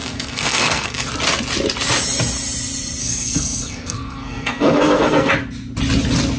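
Mini pine cones rustling and clattering as they are emptied from a plastic bag into a glass vase and pushed around by hand, in uneven bursts with a short lull about five and a half seconds in.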